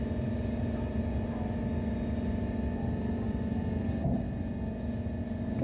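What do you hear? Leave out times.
Steady hum and whine inside a C151 train carriage standing at a platform, from its electrical and air-conditioning equipment.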